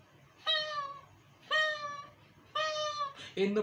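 A cat meowing three times, each call about half a second long and about a second apart.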